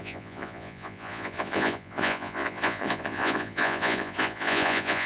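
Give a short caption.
Plastic cover plate being pressed and snapped into place on a Brother inkjet printer's plastic body.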